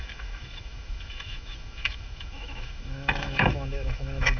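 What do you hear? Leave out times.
Hand tool scraping and prying at rotten timber and fibreglass in a boat's bow stringer.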